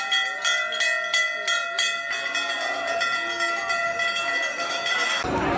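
Metal bells rung rapidly in celebration, about three strikes a second over a sustained ringing tone. The striking stops about two seconds in while the ringing carries on, and near the end it gives way to crowd chatter.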